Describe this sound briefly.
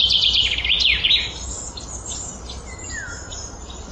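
Outdoor birds chirping and calling over a steady low background rumble.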